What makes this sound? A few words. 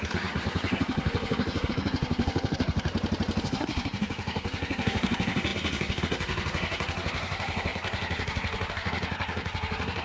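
motorcycle engine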